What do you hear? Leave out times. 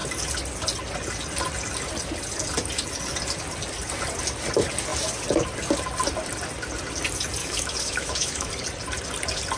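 Thin stream of water trickling and dripping from a PVC pipe into a plastic gold pan of black sand.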